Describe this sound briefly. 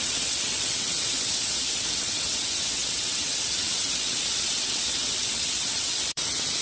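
Aluminium pressure cooker whistling.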